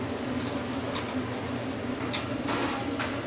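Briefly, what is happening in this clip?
Metal tongs clicking and clinking on a wire grill grate over charcoal as eel fillets are laid on and turned.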